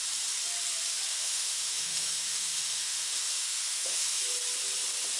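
Pieces of pork neck sizzling steadily in a hot cast-iron kazan as they are seared, with fresh cubes dropped in a few at a time.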